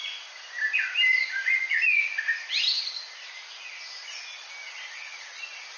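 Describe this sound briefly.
Small songbirds chirping and twittering in quick, varied notes, coming in three bouts with quieter stretches between, over a steady faint high hiss.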